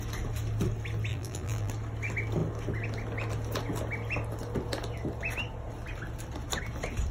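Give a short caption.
Domestic ducklings peeping: many short, high peeps, often in quick runs, over a steady low hum.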